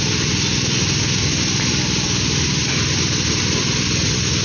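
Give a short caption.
Steady low hum and hiss of outdoor background noise.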